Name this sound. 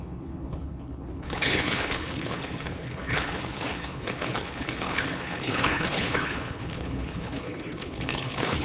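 plastic wrapper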